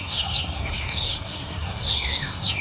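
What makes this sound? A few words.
birds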